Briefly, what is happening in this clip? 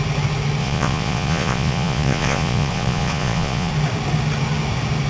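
A small engine runs steadily with a low hum.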